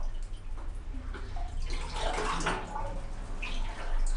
Wied Ix-Xaqqa, Birżebbuġa, Malta - water in concrete chamber, aircraft crossing
Wied Ix-Xaqqa, near Freeport Malta, concrete chamber, water flow, aircraft crossing
(SD702 DPA4060)